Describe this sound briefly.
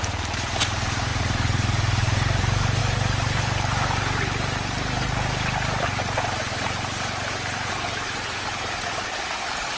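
Water rushing and swirling steadily in a whirlpool vortex.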